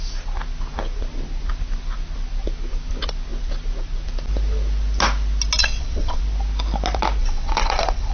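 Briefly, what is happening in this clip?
Close-up mouth sounds of biting and chewing a crunchy dried marshmallow bar: a run of sharp crackling crunches.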